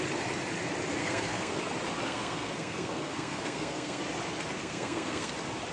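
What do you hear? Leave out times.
Shallow rocky mountain stream running over and between stones.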